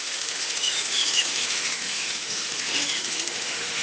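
Parade street sound played back at four times speed: crowd voices and passing vehicles turned into scattered high squeaky chirps over a dense, fast-ticking hiss.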